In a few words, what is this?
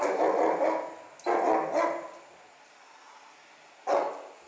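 dog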